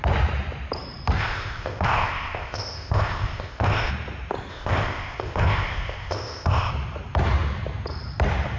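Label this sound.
basketball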